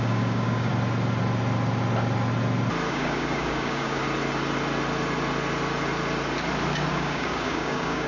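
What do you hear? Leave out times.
A Kubota tractor's diesel engine idles with a steady hum.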